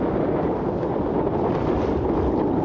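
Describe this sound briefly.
Strong wind buffeting the microphone, heard as a loud, steady rumbling noise over open water.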